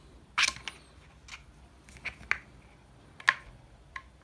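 Sharp clicks and knocks, about seven in a few seconds, the loudest a little over half a second in and about three and a half seconds in, as glass marbles and the plastic and wooden track are handled.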